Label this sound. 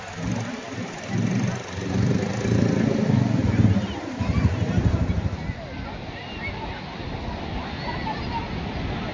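quad bike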